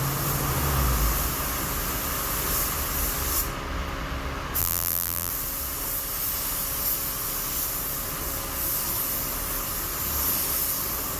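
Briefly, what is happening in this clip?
Gravity-feed air spray gun hissing as paint is sprayed.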